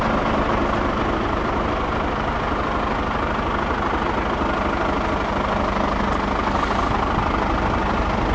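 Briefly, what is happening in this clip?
Nissan Diesel CK482 tractor unit's diesel engine idling steadily.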